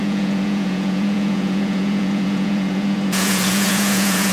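A steady low hum, then about three seconds in the spray from a handheld shower head starts abruptly: an even, loud hiss of running water.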